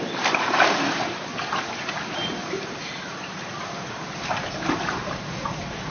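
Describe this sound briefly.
Water splashing and sloshing around South American tapirs wading in a shallow pool.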